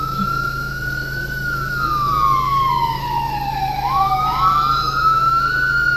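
Police sirens wailing: one wail rises quickly and sinks slowly over about four seconds, then about three and a half seconds in two sirens start a new wail a fraction of a second apart.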